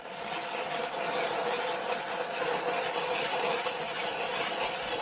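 Petrol motor ice auger running at a steady speed.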